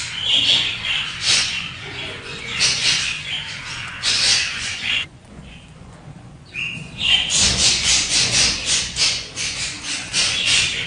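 Budgerigar giving rapid, repeated harsh chirps and squawks while restrained in the hand and dosed by syringe, with a short pause about five and a half seconds in.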